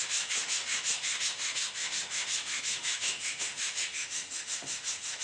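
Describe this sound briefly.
A strip of sandpaper pulled back and forth around a turned wooden table leg, shoe-shine style, scuff-sanding off old varnish.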